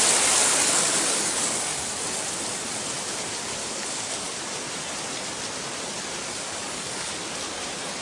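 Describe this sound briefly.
Mountain river rushing over rapids and boulders, a steady hiss of water.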